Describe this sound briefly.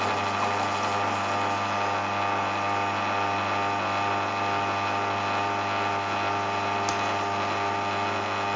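Shimpo RK10 potter's wheel running, its electric motor giving a steady whine of several tones over a low hum.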